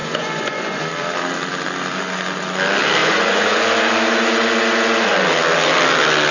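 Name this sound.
speedway motorcycle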